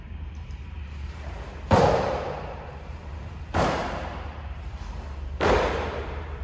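Three sharp snapping impacts about two seconds apart, each ringing briefly in the hall, made by a karateka's strikes and stance changes in the kata Jion, over a steady low hum.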